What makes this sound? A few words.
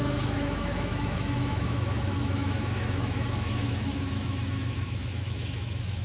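freight train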